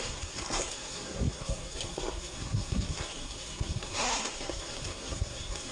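Mountain bike ridden down a dirt forest trail: uneven knocks and rattles as it goes over bumps and roots, with rushing wind noise on the microphone and a short hissing burst about three and a half seconds in.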